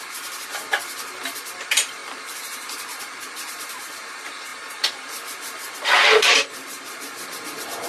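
Rubbing and scraping noises with a few sharp clicks, and one louder rasping scrape about six seconds in.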